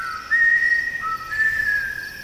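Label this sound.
whistling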